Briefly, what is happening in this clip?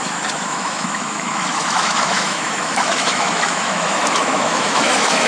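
Shallow water flowing and gurgling over stones in a clogged drain channel, with splashes and scattered sharp clicks as weeds and debris are pulled out of the water by hand.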